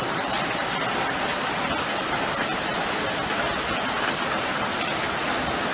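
Graupel (snow hail) falling thickly: a steady, dense hiss of countless tiny pellets hitting the ground and roof tiles.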